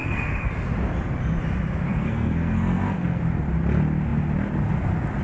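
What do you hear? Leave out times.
A motorcycle engine idling steadily.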